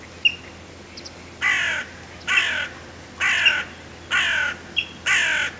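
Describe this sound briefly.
Yellow-billed kingfisher calling.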